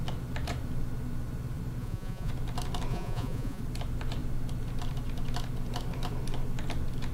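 Typing on a computer keyboard: irregular runs of keystrokes, several a second, with short pauses between.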